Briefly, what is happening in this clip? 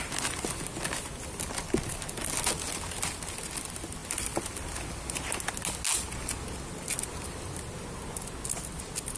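Clear plastic bag crinkling and rustling as it is handled and opened, with irregular sharp crackles.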